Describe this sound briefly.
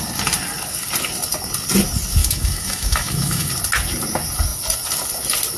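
Wood fire crackling under a cooking pot, with irregular sharp pops and snaps.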